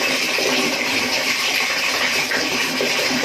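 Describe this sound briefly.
Water running and splashing steadily as a small wet dog is bathed on a tiled floor, water poured over its coat from a plastic dipper and its fur rubbed by hand.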